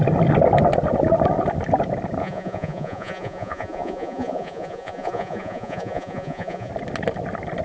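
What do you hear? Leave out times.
Muffled underwater ambience heard through a diving camera's housing: a steady murky rush with scattered faint clicks, swelling a few times with the bubbling of scuba divers' exhaled air.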